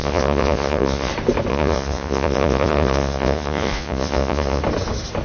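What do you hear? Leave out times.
Dry-erase marker writing on a whiteboard: a dense run of short, quick strokes as words are written out.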